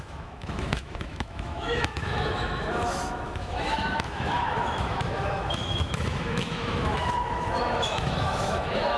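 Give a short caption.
Volleyballs being hit and bouncing on a sports-hall floor, many sharp thumps at irregular intervals, with indistinct chatter of young players throughout.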